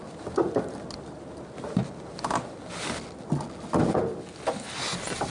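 Plastic clicks and small knocks of a fog light's wiring connector being unlatched and pulled off the lamp: a handful of separate sharp clicks, the sharpest about two and four seconds in.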